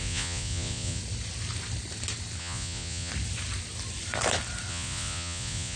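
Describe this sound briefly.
Steady background hiss, broken by a few sharp clicks and rustles as a person walks close by carrying a sack and sets it down.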